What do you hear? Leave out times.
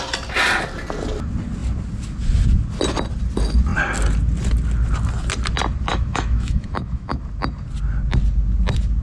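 A hammer taps concrete retaining-wall blocks again and again as the first course of a fire pit is set level.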